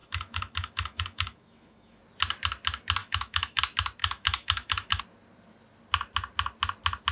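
Akko CS Rose Red linear mechanical keyboard switches pressed in quick succession, about six clacks a second, in three runs with brief pauses between them. One switch is unlubed and one is lubed with Krytox 205 grade 0, to compare their sound.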